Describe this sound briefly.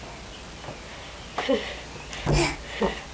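A baby's breaths and small vocal sounds, with a few sharp knocks as her hands pat and grab wooden cupboard doors.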